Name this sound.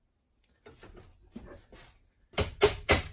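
hammer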